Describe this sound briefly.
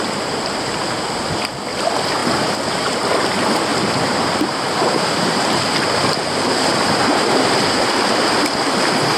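Rushing river water running through low rapids around a sit-on-top fishing kayak.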